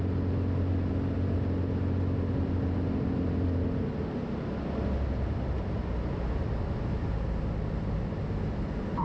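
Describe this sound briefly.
Cirrus SR22's Continental IO-550 engine and propeller running steadily on final approach, with airflow rushing past.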